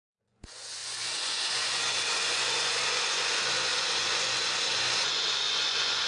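Personal bullet-style blender motor starting with a click about half a second in, then running steadily at full speed as it grinds dried sprouted wheat kernels into coarse flour.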